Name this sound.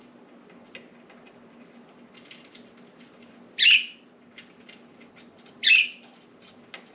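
budgie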